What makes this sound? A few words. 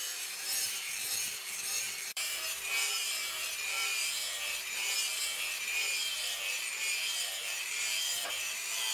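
angle grinder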